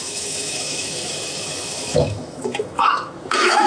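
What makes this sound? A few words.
water tap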